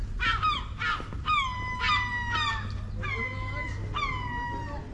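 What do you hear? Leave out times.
A gull calling.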